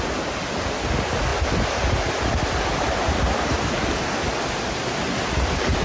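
Steady wind noise outdoors: wind buffeting the microphone, with leaves rustling in the trees.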